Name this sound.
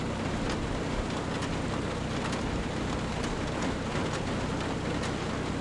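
bale elevator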